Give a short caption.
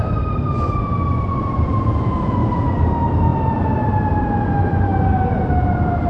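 A siren wailing in slow sweeps.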